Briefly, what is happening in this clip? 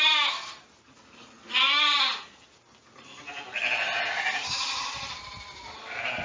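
A flock of Shetland sheep bleating, one quavering call after another with only short pauses between them.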